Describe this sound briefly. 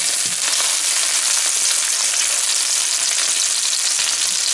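Sliced onions sizzling in hot oil in a nonstick pan, stirred now and then with a silicone spatula.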